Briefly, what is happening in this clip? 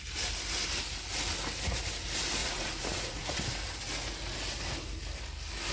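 Thin plastic grocery bags rustling and crinkling on and off as they are handled and moved about.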